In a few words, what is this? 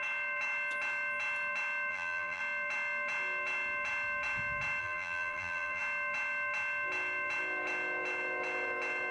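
crossing bell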